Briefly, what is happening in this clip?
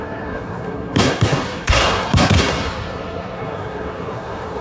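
Professional aerial fireworks display: shells bursting one after another in sharp bangs, each trailing off in crackle and echo.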